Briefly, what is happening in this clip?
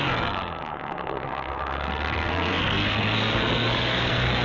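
Onboard sound of a radio-controlled model plane's motor and propeller.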